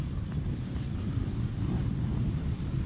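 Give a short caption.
Wind buffeting the microphone: a steady low rumble with no tones in it.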